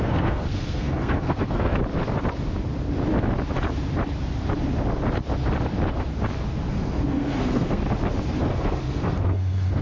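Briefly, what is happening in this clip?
Wind buffeting the microphone over the rush of spray and waves breaking along the hull of a 2021 Blue Wave 2800 Makaira running fast through choppy open sea, with frequent splashes.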